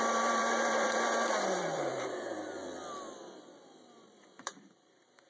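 Hot-air popcorn popper blowing hot air through roasting coffee beans, then switched off about a second in to end the roast: its fan hum slides down in pitch and fades as the motor spins down. A single sharp click near the end.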